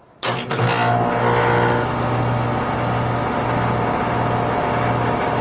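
Central air conditioner outdoor condenser unit starting: the contactor clicks in about half a second in, then the compressor and condenser fan spin up and settle into steady running with a low hum. The unit starts normally on a newly replaced dual run capacitor; the old, bulging one was more than likely the fault.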